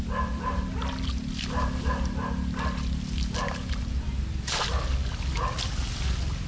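A steady low rumble, with short runs of a repeating pulsed animal call in the first half. A single sharp strike about four and a half seconds in as a hoe blade is driven into the ground.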